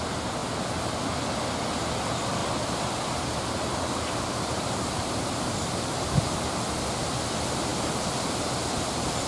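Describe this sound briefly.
Outdoor ambience: a steady rushing hiss.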